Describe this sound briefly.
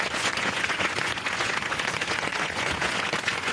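Steady, dense patter of many small ticks over an even hiss, unbroken throughout.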